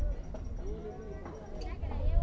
Taganga, Playa Grande. Carmen vendedora de cocadas
Carmen vende cocadas dulces hechos con coco, papaya, tamarindo y panela... así los promociona en la playa grande
Magdalena, Colombia